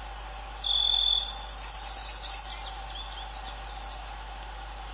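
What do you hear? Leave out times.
A small songbird sings a short high-pitched phrase.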